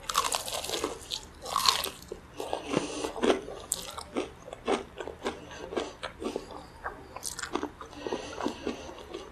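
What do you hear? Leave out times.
Crispy-coated fried chicken being bitten and chewed close to the microphone: a run of crunches of the coating, with a few louder bites.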